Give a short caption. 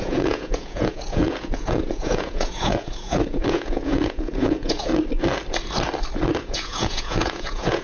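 Close-miked crunching of hard crushed ice being bitten and chewed.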